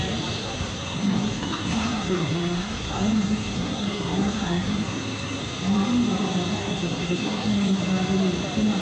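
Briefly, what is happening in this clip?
Steady drone of small palm oil mill machinery, with several constant high whining tones over a rushing noise.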